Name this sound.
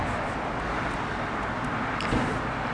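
diamond painting drill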